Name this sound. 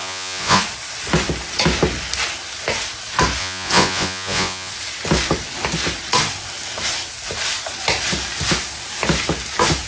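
spatula stirring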